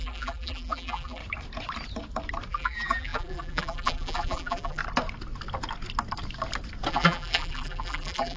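A metal spoon scraping and clicking against a wire-mesh sieve as thick star apple juice is pushed through, with the strained juice pouring in a thin stream into a steel pot.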